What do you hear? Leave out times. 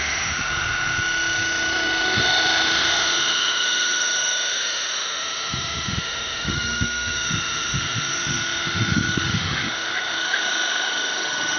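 Radio-controlled scale model of a Boeing Vertol 234 tandem-rotor helicopter in flight: a steady high whine from its drive and twin rotors. Wind rumbles on the microphone now and then.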